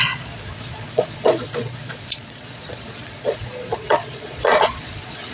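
Chickens clucking in short, scattered calls, the loudest about four and a half seconds in.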